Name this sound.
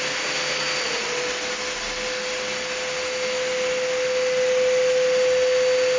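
fogger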